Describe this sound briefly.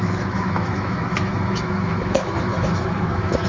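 Steady low hum.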